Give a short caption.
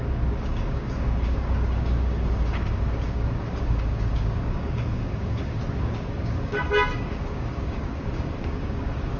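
A steady low engine rumble.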